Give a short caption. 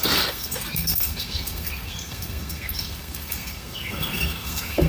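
Birds chirping in short calls in the background over a low steady rumble.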